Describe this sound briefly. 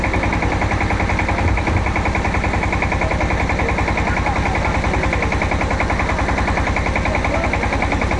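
A fishing boat's engine running steadily at idle, with a fast, even beat that does not change.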